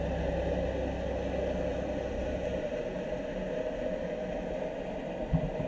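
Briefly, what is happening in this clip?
Steady, muffled underwater noise from a camera in a waterproof housing.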